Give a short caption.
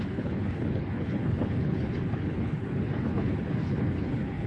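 Steady running rumble of a moving passenger train, heard from inside the carriage.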